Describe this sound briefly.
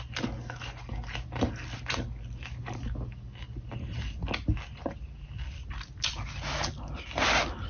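A person chewing a mouthful of Caesar salad with croutons: faint, irregular crunching clicks as the croutons and lettuce are chewed.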